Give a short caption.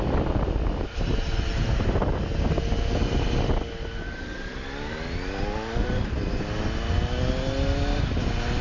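Kawasaki Z900's inline-four engine accelerating hard, its revs climbing in several rising sweeps as it pulls through the gears, under heavy wind rush on the camera.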